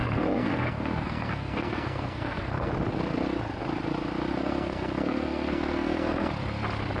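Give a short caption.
Dirt bike engine running continuously, rising and falling with the throttle.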